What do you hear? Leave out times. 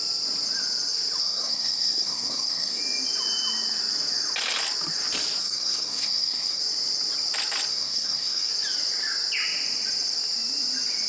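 Steady high-pitched drone of forest insects, broken by a handful of short sharp snaps.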